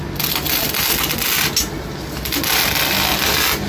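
Utility knife slicing through the backing of an artificial grass roll, a rasping scrape that comes in two runs of quick strokes, about a second in and again near three seconds.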